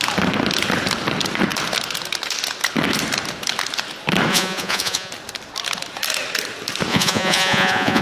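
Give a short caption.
Step team stepping.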